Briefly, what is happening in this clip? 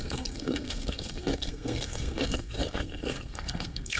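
Close-miked eating sounds: food being bitten, crunched and chewed in an irregular run of short crisp crunches.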